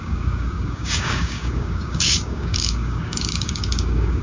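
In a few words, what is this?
wristwatch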